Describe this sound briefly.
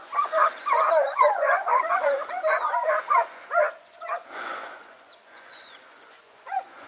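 A pack of hare hounds in full cry on the trail of a hare: many overlapping barks and yelps in quick, unbroken succession.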